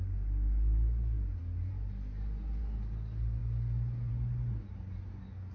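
A deep, steady low rumble that swells about half a second in and drops away sharply about four and a half seconds in.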